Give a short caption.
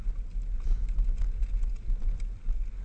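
Wind rumbling over the microphone of a rider-mounted camera on a mountain bike descending dirt singletrack, with the tyres and bike rattling and knocking over bumps.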